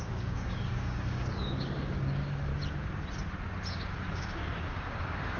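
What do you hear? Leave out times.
Wild birds chirping and calling, many short high calls scattered throughout, over a steady low rumble.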